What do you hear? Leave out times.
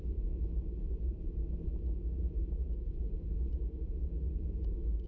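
Steady, loud low rumble inside the cabin of a Boeing 737-800 rolling out on the runway after touchdown, with its spoilers raised: CFM56 engine noise and the landing gear rolling on the tarmac.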